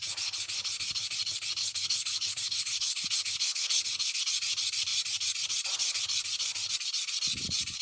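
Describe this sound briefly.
Agate gemstone rubbed by hand in small circles on wet coarse sandpaper.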